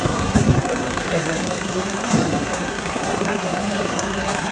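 A vehicle engine idling steadily; the sound cuts off suddenly near the end.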